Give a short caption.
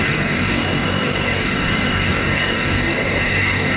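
Heavy transport helicopter's engines, rotors and gearbox heard from inside the cabin: a steady loud drone with a constant high whine.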